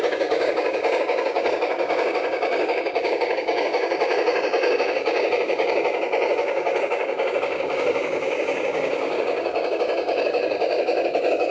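Bachmann G-scale Shay running on track, its SoundTraxx Tsunami2 sound decoder playing steam-locomotive sounds through its small speaker: a steady rushing chuff and hiss.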